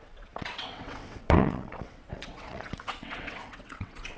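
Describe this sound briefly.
Eating sounds from people eating rice and curry by hand: frequent wet mouth clicks and chewing, with a few short breathy grunts.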